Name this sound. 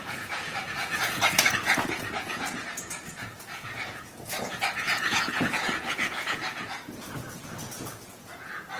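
dog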